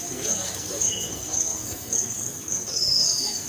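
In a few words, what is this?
insect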